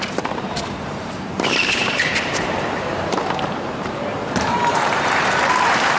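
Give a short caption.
Tennis ball struck by rackets in rallies on a hard court.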